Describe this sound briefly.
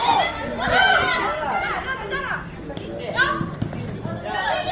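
Several voices calling and shouting over one another during play on an outdoor football pitch, with no clear words.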